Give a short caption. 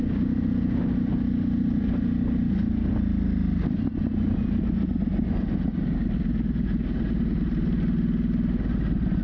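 Ducati Monster 937's L-twin engine running through an aftermarket Mivv exhaust with the dB killer removed, heard from on the bike while riding.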